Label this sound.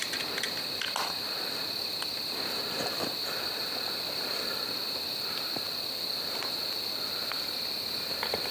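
insects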